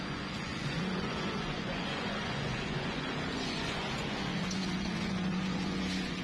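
Steady background noise with a low engine hum that swells about four and a half seconds in and then eases, as of a motor vehicle passing.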